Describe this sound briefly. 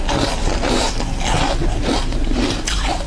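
Frost-coated refrozen ice being bitten and chewed in the mouth, a continuous run of sharp crunches and crackles picked up close by a clip-on microphone.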